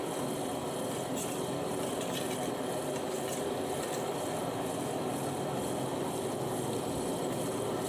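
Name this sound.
hammer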